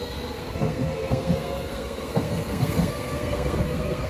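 Electric commuter train running alongside the platform, its wheels clicking and knocking over the rail joints under a steady rumble, with a motor whine that rises slightly.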